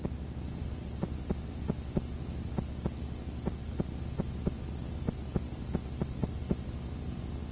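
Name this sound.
tape noise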